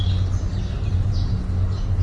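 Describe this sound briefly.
Small birds chirping.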